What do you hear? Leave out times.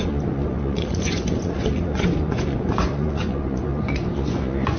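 Water poured from a glass bowl into a hot pan of sautéing vegetables, the pan crackling with scattered small pops as the water meets the hot oil; the water is added so the squash steams through.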